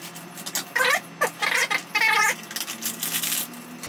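A foil protein sachet crinkling and rustling as it is opened and its powder poured into a shaker bottle. The loudest sounds are three short, wavering cries from a cat, about a second to two and a half seconds in.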